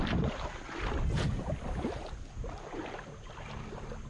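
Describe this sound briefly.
Water sloshing and splashing, with wind buffeting the microphone.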